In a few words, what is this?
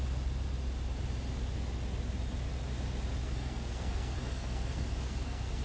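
light aircraft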